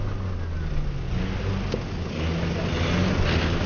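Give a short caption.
Land Rover Defender's engine revving repeatedly, its pitch rising and falling again and again as it works the vehicle through mud.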